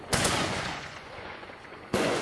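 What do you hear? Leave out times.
Aerial fireworks bursting in the sky.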